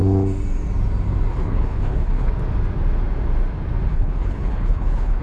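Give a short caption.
Cabin noise of a Peugeot car on the road.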